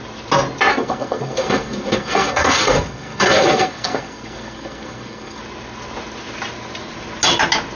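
Kitchen clatter of dishes and cookware being handled: a run of knocks and clinks over the first few seconds, a quiet stretch, then a couple more clinks near the end.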